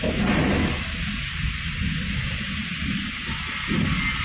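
Steady hiss of background room noise, with a brief louder burst of noise about half a second in.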